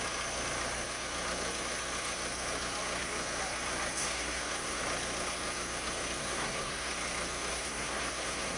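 Case 580E backhoe loader's diesel engine running steadily, an even mechanical hum, with a faint click about three and a half seconds in.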